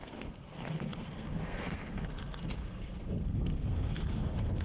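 Wind buffeting the camera microphone over the rumble of Titus mountain bike tyres on a dirt singletrack descent, with scattered sharp clicks and rattles as the bike runs over the rough trail. The rush grows louder about three seconds in as speed builds.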